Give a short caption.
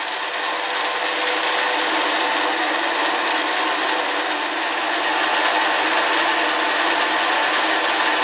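TV-4 lathe running with a steady mechanical whir of its motor and gears.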